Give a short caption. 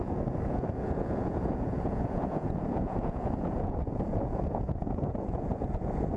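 Wind rushing over the microphone of a riding motorcycle, over the steady hum of its engine at road speed.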